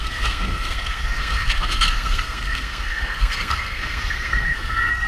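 Spinning reel's drag giving a thin, steady high whine that wavers a little in pitch as a hooked yellowtail kingfish pulls line, over a constant low rumble of wind and water around the boat.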